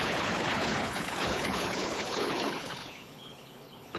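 A sudden loud blast as part of a house is blown apart, followed by the noise of debris coming down, fading away over about three seconds.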